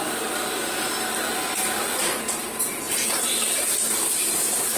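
Plastic Play-Doh toys being handled: scattered light clicks and knocks over a steady hiss, growing busier from about two seconds in.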